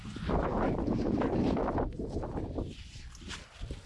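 Wind rumbling on the microphone with rustling footsteps through grass, loudest in the first half and dying down towards the end.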